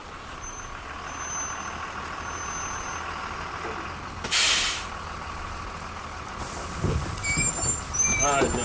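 Street traffic ambience: a steady rumble of traffic with a short, loud hiss of air about halfway through and brief voices near the end.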